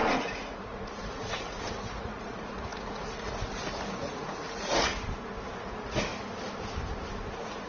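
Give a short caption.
A plastic carrier bag and a cardboard box being handled on a wooden bench: a few short knocks and crinkles.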